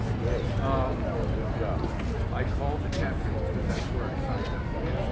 neoscenes: pancake breakfast cleaning up